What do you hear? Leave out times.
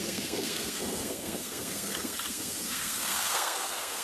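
Skis hissing and scraping over packed snow, with wind rushing on the microphone, a noisy wash that swells and fades.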